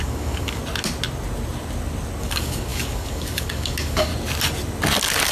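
Small plastic clicks and taps as a plastic dashcam is handled, with one sharper click about a second in. Near the end a plastic bag starts crinkling, the loudest sound.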